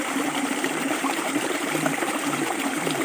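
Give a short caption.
Steady rush of a shallow rocky stream.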